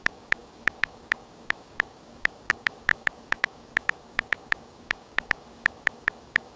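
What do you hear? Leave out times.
Phone's on-screen keyboard key-press clicks, one per keystroke, in quick irregular runs of typing.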